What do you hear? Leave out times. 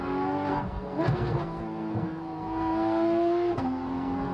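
Porsche GT3 RS flat-six with a Dundon Motorsport Inconel exhaust, heard from inside the cabin while accelerating hard. The engine note climbs in pitch and drops sharply at each upshift, several times over.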